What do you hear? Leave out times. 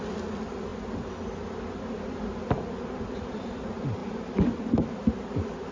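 Steady hum of many honeybees buzzing around an opened hive as bees are shaken off the frames. Scattered wooden knocks and clunks come from the frames and the hive lid being handled.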